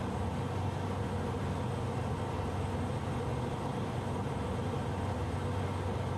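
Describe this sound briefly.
Pratt & Whitney PT6A turboprop engine and propeller of a Cessna Grand Caravan amphibious floatplane, a steady, unchanging drone heard from inside the cockpit, on approach low over the water.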